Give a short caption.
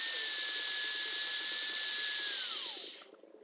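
A power tool's motor whines steadily, dips and spins back up.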